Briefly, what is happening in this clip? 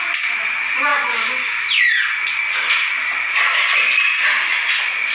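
Mostly speech: voices talking over a steady high-pitched tone.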